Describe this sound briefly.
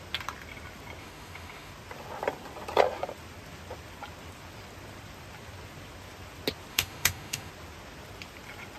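Walnuts being cracked with a stone in a clay bowl.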